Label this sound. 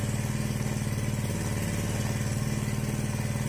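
scooter engine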